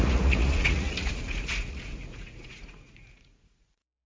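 Low rumble with crackling, the tail of a fiery explosion sound, dying away and fading out about two seconds in, then silence.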